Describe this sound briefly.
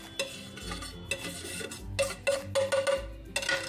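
A plate knocked again and again against the rim of a steel bowl to shake out the last of a dry coating mix: sharp clinking taps in small clusters, each with a short ringing note.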